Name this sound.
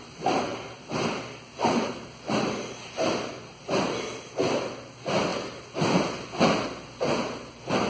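sword swing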